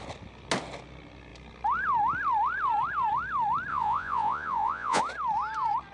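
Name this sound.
gunshots, siren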